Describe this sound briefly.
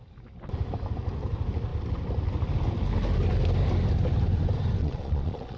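Honda motorcycle riding along a rough, stony dirt road: the engine runs under the rumble of the wheels over loose stones, with wind buffeting the microphone.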